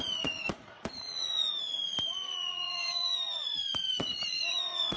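Fireworks going off: several long whistles, each a steady tone that falls slowly in pitch, overlap one another, with sharp cracks, three in quick succession at the start and two more near the end.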